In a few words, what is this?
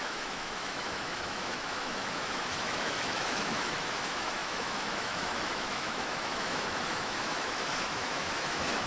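sea waves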